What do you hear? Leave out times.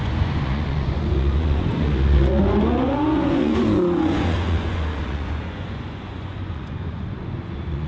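A run of sports cars driving past one after another, including a Lamborghini Gallardo and Corvette V8s, engines revving up and down as they pull away.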